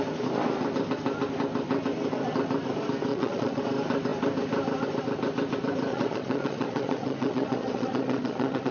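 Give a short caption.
Drag-racing motorcycle engine running steadily at a fast idle.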